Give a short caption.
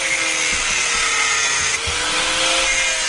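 115 mm angle grinder with a thin cutting disc grinding protruding hinge screw threads off flush with a cast iron window frame.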